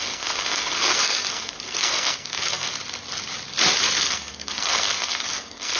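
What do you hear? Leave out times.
Clear plastic garment bags crinkling and rustling as packaged clothes are handled and opened.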